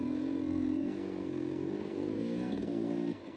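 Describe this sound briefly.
Dirt bike engine running under a rider on rough single-track, the revs rising and falling in a run of up-and-down pitch glides.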